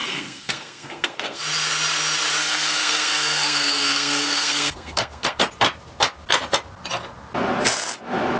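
Angle grinder running on steel square tubing to clean it up. It is followed by sharp metal clicks and clacks as the pieces are clamped and positioned, then several short crackling bursts of MIG tack welds from a Hobart 140 welder near the end.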